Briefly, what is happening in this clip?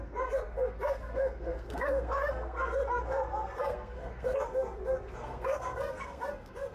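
Many dogs barking and yipping, short overlapping barks keeping up continuously.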